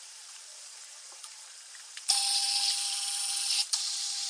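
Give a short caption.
Milling machine at work, its sound sped up about eightfold into a high-pitched whine with a steady tone.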